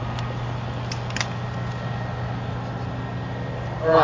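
Piper Cub's piston engine droning steadily in flight, with a few brief clicks about a second in.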